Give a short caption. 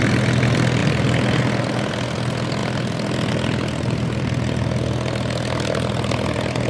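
Merlin V-12 engine of a P-51D Mustang running on the ground with its propeller turning, a loud, steady run.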